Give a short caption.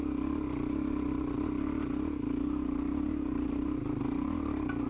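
Motorcycle engine running steadily at constant revs, a loud even drone.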